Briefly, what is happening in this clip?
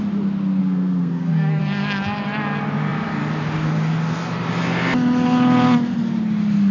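Race car engines at high revs as cars go by on a road course, the engine note rising and falling in pitch with shifts and passes.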